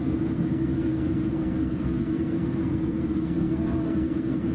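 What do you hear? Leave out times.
Cabin noise inside a Boeing 787-9 airliner taxiing: a steady low rumble with a constant hum from the engines at taxi power and the aircraft's systems.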